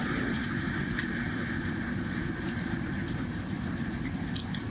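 Steady low hum with hiss from powered lab equipment, with a few faint clicks of a computer mouse.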